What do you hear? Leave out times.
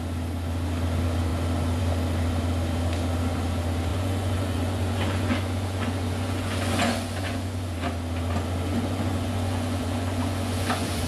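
Hydraulic excavator's diesel engine running steadily with a low drone while the machine chips an old oil palm trunk.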